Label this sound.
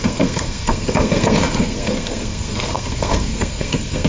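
ice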